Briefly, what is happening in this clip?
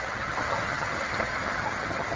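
High-pressure water jet of a hydraulic sluicing nozzle spraying onto a bank, with its runoff rushing down a rocky channel.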